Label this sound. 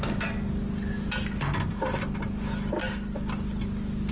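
transmission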